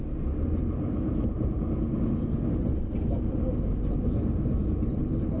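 Steady low engine and road rumble of a moving bus, heard from inside the cabin.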